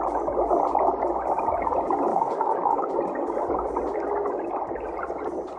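Underwater recording of a humpback whale: a steady, dense mid-pitched wash of whale sound and water that begins abruptly and eases off toward the end.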